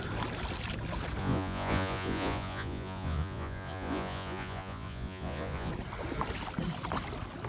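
Water sloshing and splashing around a kayak as it is paddled, over a steady low rumble of wind on the microphone.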